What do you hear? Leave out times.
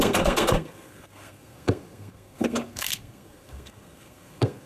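Plastic clicks and a toy drill's rapid ticking rattle.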